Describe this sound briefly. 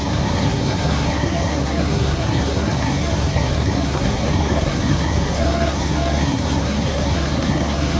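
Cessna 172S's four-cylinder Lycoming engine and propeller droning steadily in cruise, heard from inside the cabin.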